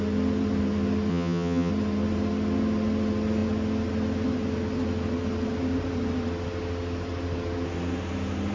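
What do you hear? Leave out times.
Binturong giving a long, low, steady moaning hum.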